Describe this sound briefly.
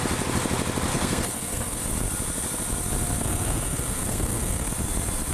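Band sawmill running steadily while it saws dry teak into 2 cm boards.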